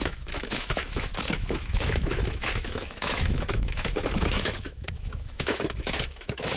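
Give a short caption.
Dense, irregular crackling and crunching of ice and snow.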